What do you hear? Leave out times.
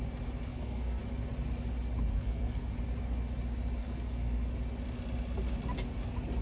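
Semi truck's diesel engine running steadily at low speed as the truck is backed into a dock, heard inside the cab as a low drone with a steady hum.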